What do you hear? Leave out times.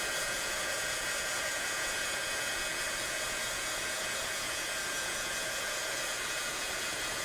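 Handheld heat gun blowing hot air, a steady rush with a faint high whine, drying fresh acrylic paint on the side of a box canvas.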